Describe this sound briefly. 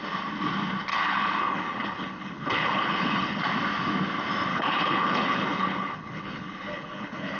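Ice hockey play around the goal: skates scraping and carving on the ice, broken by several sharp knocks of sticks and puck.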